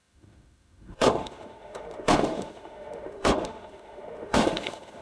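Four gunshots about a second apart, each a sharp crack trailing off in a short echo.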